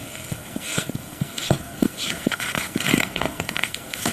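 Pages of a hardcover picture book being turned by hand: faint paper rustles and small clicks, with a sharper tap near the end.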